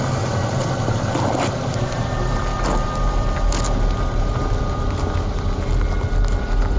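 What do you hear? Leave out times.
A car's engine idling steadily.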